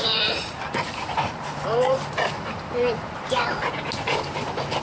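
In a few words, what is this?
dog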